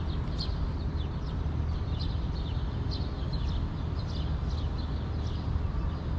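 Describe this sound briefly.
Birds chirping many times over a steady low city rumble.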